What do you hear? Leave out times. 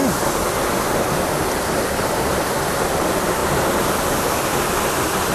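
Waterfall rushing, very loud and steady.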